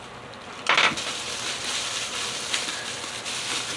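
Plastic bubble wrap crinkling and rustling in the hands as it is peeled off, with one sharp, loud crackle about a second in.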